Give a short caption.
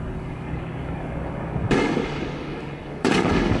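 A steady low helicopter hum.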